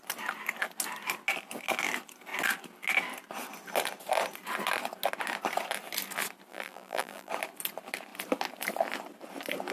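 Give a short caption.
Close-miked chewing of slate bar coated in thick red clay paste: dense, irregular crunching and crackling.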